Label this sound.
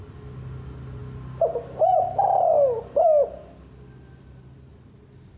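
dove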